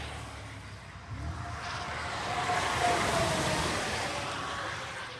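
Car engines on a race track: one car's engine fading away as it drives off, then another car approaching at speed, its engine note swelling to a peak about two and a half seconds in and falling in pitch as it passes and fades.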